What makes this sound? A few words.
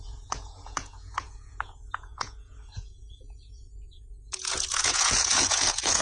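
pop-it toy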